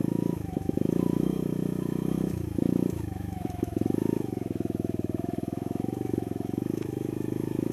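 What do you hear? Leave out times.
Sinnis Blade X trail bike's engine running at low, steady revs.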